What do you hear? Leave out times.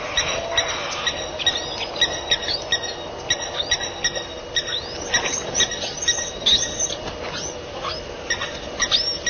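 Wild birds chirping and calling in a busy chorus.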